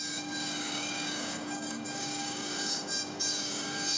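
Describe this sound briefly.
CNC router spindle engraving a block of foam, running with a loud, steady whine over a constant hiss.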